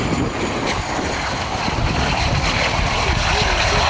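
BAE Hawk T1 jet with its Adour turbofan, touching down and rolling out on a wet runway: a steady jet rumble and rush with a faint high whine, with wind buffeting the microphone.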